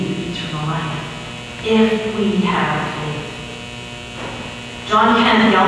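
Steady electrical mains hum under indistinct speech. The speech stops for about two seconds past the middle, leaving the hum alone, and starts again louder near the end.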